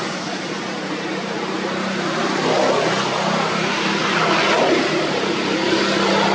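A motor vehicle engine running steadily, giving a low, even drone.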